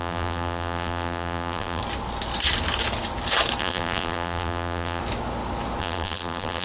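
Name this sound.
card pack wrapper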